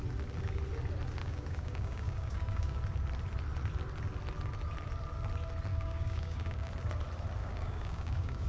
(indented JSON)
{
  "title": "pond, Kodai-ji zen garden, Kyoto - golden umbrella, borrowed, and left for another to borrow",
  "date": "2014-11-09 12:55:00",
  "description": "garden sonority, light rain",
  "latitude": "35.00",
  "longitude": "135.78",
  "altitude": "75",
  "timezone": "Asia/Tokyo"
}